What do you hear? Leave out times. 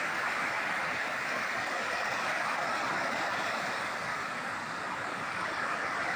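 Ocean surf breaking and washing up a sandy beach.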